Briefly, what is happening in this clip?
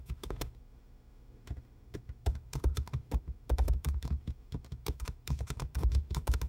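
Typing on a computer keyboard.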